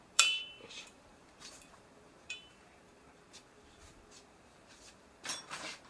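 Small metal brake-cable joint fittings clinking as they are handled: a sharp click with a short metallic ring about half a second in, a lighter one about two seconds later, then a quick cluster of clicks near the end.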